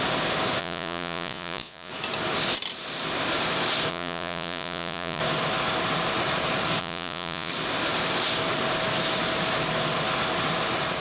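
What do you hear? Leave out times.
Steady loud hiss of fabrication-shop background noise with a faint steady tone in it.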